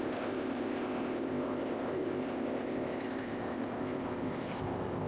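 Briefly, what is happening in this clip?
Dirt-track race trucks' engines running hard around the oval in a steady, loud drone, the pitch sliding up and down as trucks go by.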